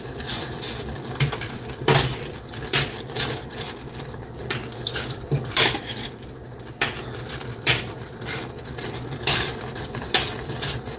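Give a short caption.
Metal spoon stirring a stainless steel saucepan of cooking blueberries, clinking sharply against the pot's side and rim.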